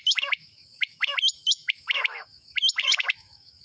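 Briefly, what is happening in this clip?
Common quail calling over and over.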